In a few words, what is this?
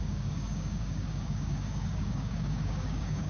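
insects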